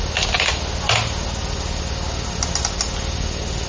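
A few quick keystrokes on a computer keyboard, typing a short search word, with the loudest tap just after a second in. A few fainter clicks follow later on.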